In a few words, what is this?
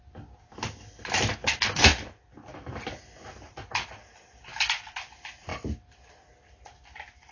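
handling objects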